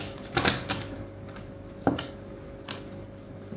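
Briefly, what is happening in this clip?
A deck of Lenormand cards being shuffled by hand.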